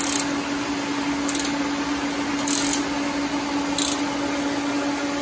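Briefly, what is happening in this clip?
Induction heater unit with water-cooled coil running with a steady electrical hum.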